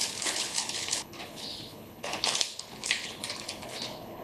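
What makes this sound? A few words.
plastic packaging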